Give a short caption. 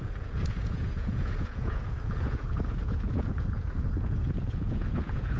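Wind buffeting the microphone of a mountain bike's on-board camera during a fast descent on loose dirt, with steady tyre noise and frequent short knocks and rattles of the bike over rough ground.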